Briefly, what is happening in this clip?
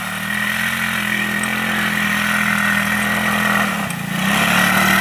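Quad (ATV) engine revving up and down as it slides around in the snow.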